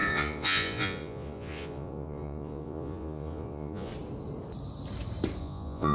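Several hammer blows on a metal Tigercat skidder axle housing about half a second in, followed near the end by a sharp metallic clank that rings briefly. A steady faint high hiss comes in over the last seconds.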